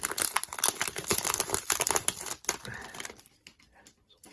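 Foil wrapper of a hockey card pack crinkling and tearing as it is pulled open by hand. The crackling stops about three seconds in, leaving a few faint ticks.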